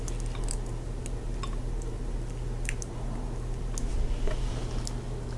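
Scattered light metallic clicks and ticks, a few a second, from a Mul-T-Lock E-series pin-in-pin brass cylinder core being worked by hand with its key while it is turned back to the locked position.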